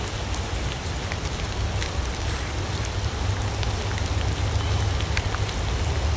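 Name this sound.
rain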